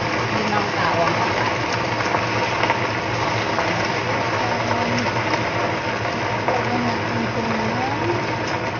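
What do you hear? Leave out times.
Garlic sizzling quietly in oil in a nonstick frying pan.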